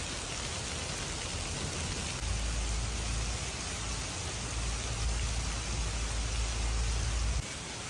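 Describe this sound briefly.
Steady heavy rain falling on paved ground.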